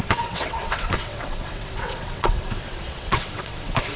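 Basketball dribbled on an outdoor concrete court: five sharp bounces at uneven intervals, roughly one a second.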